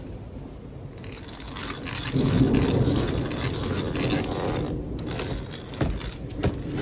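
Stanley hand drill being cranked, its gears turning. The sound swells about two seconds in and eases off, then two sharp clicks come near the end.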